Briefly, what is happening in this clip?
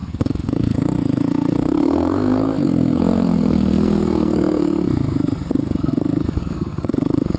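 Dirt bike engine running under way on a rough gravel trail, its pitch rising and falling with throttle and gear changes. A few short knocks from the bumpy ground come through.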